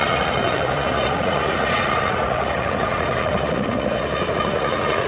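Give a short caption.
Kawasaki-Boeing CH-47J Chinook tandem-rotor helicopter flying overhead with a water bucket slung beneath, its two rotors chopping steadily over the high whine of its twin turboshaft engines. The sound stays loud and even throughout.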